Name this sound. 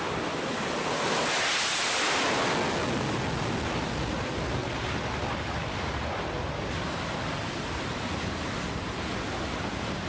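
jet engine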